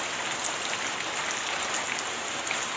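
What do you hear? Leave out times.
Steady rain, many small drop ticks over an even hiss that stays unchanged throughout.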